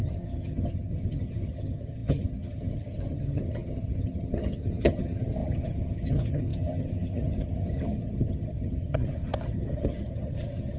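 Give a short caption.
Inside a Volvo B9TL double-decker bus with the engine running: a steady low rumble, with scattered light rattles and knocks from the interior fittings.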